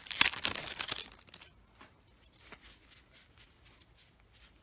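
Foil booster-pack wrapper of a Magic: The Gathering pack crinkling as it is torn and pulled open, for about the first second. After that come only faint, sparse ticks as the trading cards are handled.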